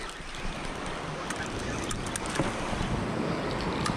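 Sea waves washing on the shore, with wind rumbling on the microphone and a few short, sharp clicks scattered through.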